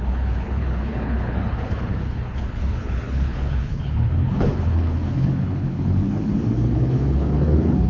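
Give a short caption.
Busy town-centre street: a steady low rumble of road traffic with passers-by talking.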